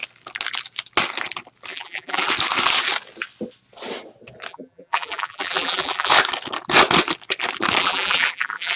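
Foil trading-card pack wrappers being torn open and crumpled by hand: irregular bursts of crinkling and crackling, with a short lull about four to five seconds in.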